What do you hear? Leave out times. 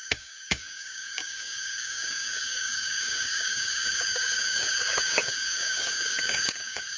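Steady, high-pitched drone of forest insects.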